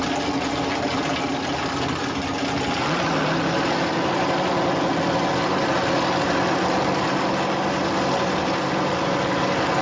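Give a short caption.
Drag-race car engines at a drag strip's starting line.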